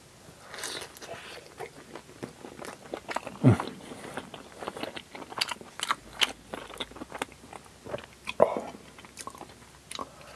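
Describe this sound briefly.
Close-miked chewing of crispy battered, fried plant-based fish fillet, with irregular crunches and wet mouth clicks.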